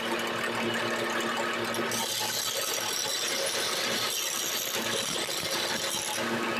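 Wood lathe motor running with a steady hum. From about one and a half seconds in until near the end, a hand chisel cuts into the spinning gamari-wood stair baluster with a loud hissing scrape of shavings, which stops when the tool is lifted away.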